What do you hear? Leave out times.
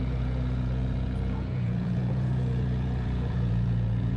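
Farmall Super M tractor's four-cylinder engine running hard under load while pulling a weight sled, a loud steady deep drone.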